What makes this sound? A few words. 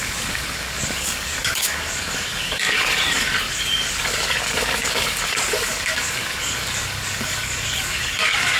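outdoor ambience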